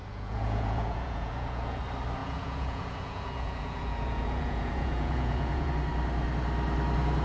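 Diesel engine of an eight-wheeled RM-70 rocket-launcher truck running as it drives slowly. It makes a steady low drone that gets gradually louder, with a thin steady whine over it.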